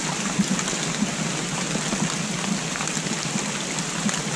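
Steady rain falling on wet fallen leaves, with many small drop ticks, blended with the trickle of a shallow rocky creek.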